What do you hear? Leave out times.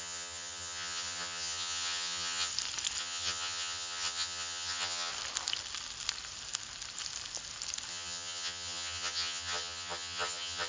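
Onions, potatoes and carrots frying in a pan over a small wood-burning stove: a steady sizzle with many scattered pops and clicks.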